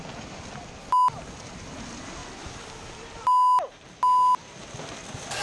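Four short censor bleeps, each a fraction of a second long, with all other sound cut out while they last: swearing being bleeped out. Between them runs a steady rushing noise.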